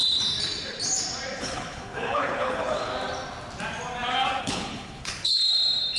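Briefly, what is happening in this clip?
A basketball bouncing on a hardwood gym floor, echoing in a large gym.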